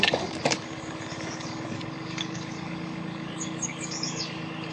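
Marsh songbirds chirping in short, quick, falling notes, thickest about three and a half to four and a half seconds in, over a steady low motor hum. There are a few sharp knocks in the first second.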